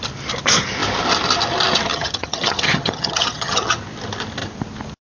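Plastic Tomy toy trains on plastic track, quietly clicking and clattering with a faint whir. The sound cuts out briefly near the end.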